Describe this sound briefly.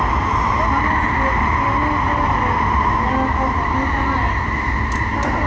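E233-series electric train running through a tunnel.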